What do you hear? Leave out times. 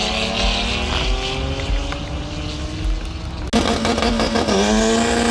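Drag-racing cars accelerating hard down the strip, engine pitch climbing steadily.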